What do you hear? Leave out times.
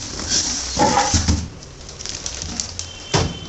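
Polythene wrapping crinkling and rustling in a few irregular bursts.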